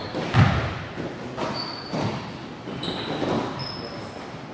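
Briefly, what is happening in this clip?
Basketball dribbled and bounced on a hardwood gym floor, a string of sharp echoing thuds, with short high squeaks of sneakers on the wood scattered through the play.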